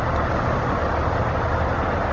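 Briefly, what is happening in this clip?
Steady low diesel rumble from a passing general cargo coaster.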